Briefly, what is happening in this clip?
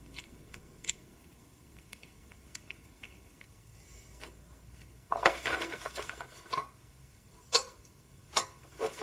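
Steel parts handled on a workbench: a machined pommel, sword tang and calipers clicking and scraping against each other and the bench.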